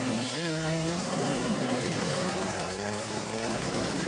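Several motocross motorcycle engines running hard as the bikes pass close by, their pitch rising and falling with the throttle.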